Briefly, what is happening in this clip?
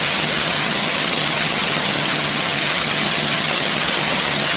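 Steady, unchanging hiss of outdoor background noise.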